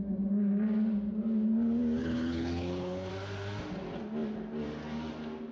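A rally car passes close through a corner and accelerates away, its engine revs climbing hard for a couple of seconds before the sound settles and slowly fades as the car pulls off.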